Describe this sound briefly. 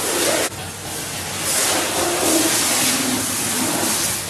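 Water jetting from a car-wash hose onto a car's body, a loud hissing spray that swells and fades as the jet moves over the panels.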